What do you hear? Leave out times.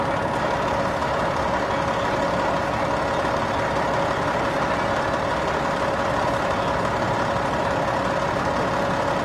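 Ladder fire truck's engine idling steadily, with a constant whine over the running.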